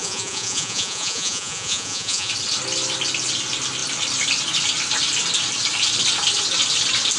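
Peeled hard-boiled eggs frying in hot oil in a nonstick pan: the oil sizzles steadily with many small crackles and spits, getting a little louder near the end.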